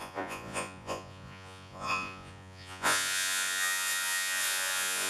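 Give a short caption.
A few scattered knocks and taps.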